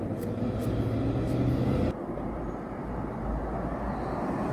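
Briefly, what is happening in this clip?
Road traffic at an intersection heard from inside a parked car.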